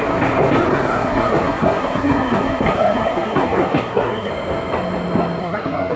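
Seibu commuter electric train rolling slowly along the platform, its wheels clicking over the rail joints. The sound slowly fades.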